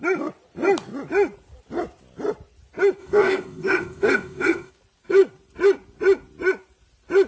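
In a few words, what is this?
dog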